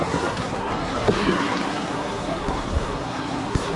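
Steady rush of river water from a small boat on the river, with wind buffeting the microphone and a few light knocks, about a second in, around three seconds and near the end.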